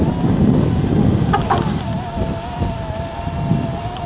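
A small vehicle engine running steadily at low speed, a wavering hum over a low rumble of travel. Two short clicks about one and a half seconds in.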